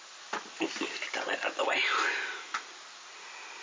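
A woman speaking softly, half-whispered, under her breath for about two seconds, followed by a single faint click.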